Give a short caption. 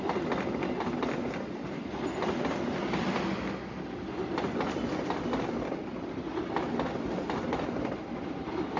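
Passenger coaches of an Indonesian long-distance train passing close by at speed: a steady rumble with the wheels clacking over rail joints.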